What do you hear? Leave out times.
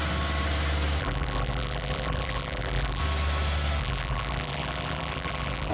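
Diesel engines of asphalt paving machines running with a steady low rumble.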